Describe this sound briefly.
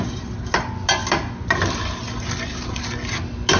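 A spoon stirring thick shrimp sauce in a stainless steel pot.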